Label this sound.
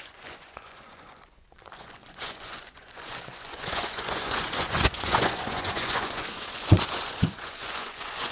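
plastic bag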